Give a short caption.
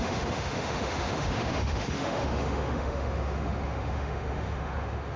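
Steady low rumble and rushing wind noise of a Tata 4830 16-wheel truck driving at highway speed, heard at the open cab window.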